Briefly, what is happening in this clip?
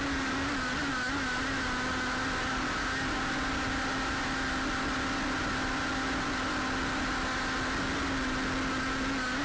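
Motor of a radio-control jersey skiff model boat running steadily at speed, a constant whine with the rush of water, heard from a camera on the deck.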